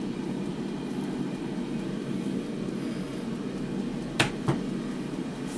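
A ceramic bowl set down on a table: two quick knocks close together about four seconds in, over a steady low hum.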